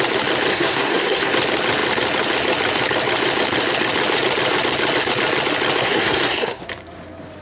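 Sewing machine running at a fast, steady mechanical clatter as it stitches cloth, stopping abruptly about six and a half seconds in.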